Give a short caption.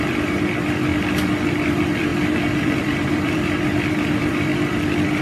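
Bendix 7148 washing machine running with a steady motor hum, one constant tone over an even mechanical noise, without a break or change in speed.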